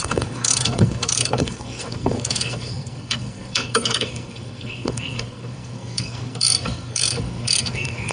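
Ratchet wrench clicking in short, irregular bursts as the clutch pressure plate bolts are run onto the flywheel.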